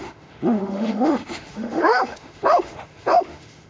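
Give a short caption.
Small dogs play-barking.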